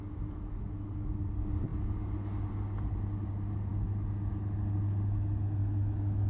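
SNCF BB 22200 electric locomotive pulling a train of double-deck coaches away from the platform, with a steady low hum over a rumbling noise that grows gradually louder as it approaches.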